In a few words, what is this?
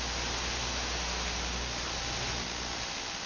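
static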